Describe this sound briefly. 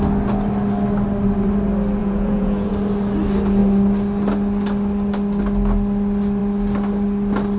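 Trolleybus ride heard from inside the cabin.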